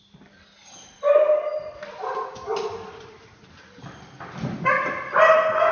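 A dog whining and yipping in high-pitched, wavering cries. There are two bouts, one about one and a half seconds in and a louder one from about four and a half seconds in.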